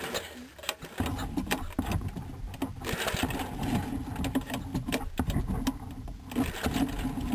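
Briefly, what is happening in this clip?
8 HP Kohler single-cylinder engine being cranked over without firing, because there is no spark at the plug. A few clicks come first.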